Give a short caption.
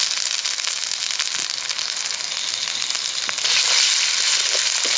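Food frying in hot oil in a steel wok.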